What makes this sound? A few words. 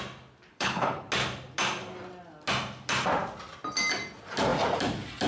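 hammer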